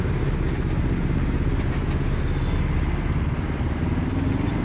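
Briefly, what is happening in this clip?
Dense motor-scooter and motorcycle traffic pulling across a level crossing: a steady din of many small engines revving as they move off, with engine notes rising and falling.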